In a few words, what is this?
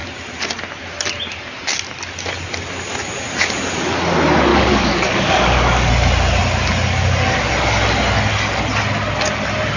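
motor vehicle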